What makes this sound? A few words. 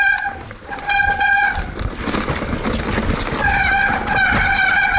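horn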